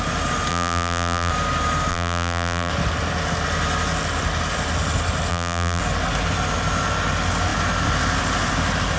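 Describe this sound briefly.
Kubota DC-70 Plus rice combine harvester's diesel engine running steadily, a constant low hum with a thin high whine on top.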